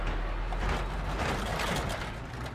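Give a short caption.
Heavy trucks driving one after another over a railway level crossing: diesel engine rumble and tyre noise, with loud rattling and banging as wheels and trailers cross the rails.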